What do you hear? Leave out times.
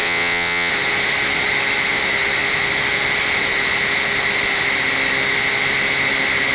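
Motor and propeller of a radio-controlled flying wing running steadily in flight, a constant high whine over a loud rushing hiss of airflow on the onboard camera's microphone.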